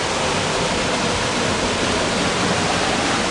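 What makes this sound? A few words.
waterfall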